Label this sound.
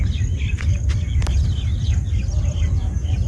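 birds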